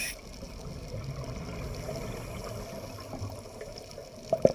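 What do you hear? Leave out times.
Underwater, a scuba diver breathes through a regulator.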